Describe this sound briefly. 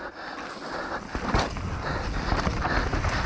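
Mountain bike descending a rough enduro trail at speed.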